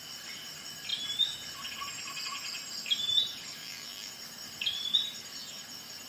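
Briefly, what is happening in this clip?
Insects chirping steadily in a high, pulsing drone.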